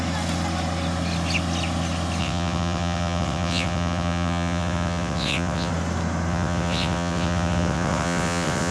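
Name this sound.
combine harvester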